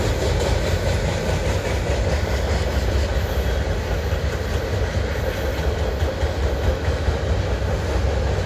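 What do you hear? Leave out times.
Loaded freight flatcars rolling past, their steel wheels running steadily on the rails with a continuous rumble and rapid clicking.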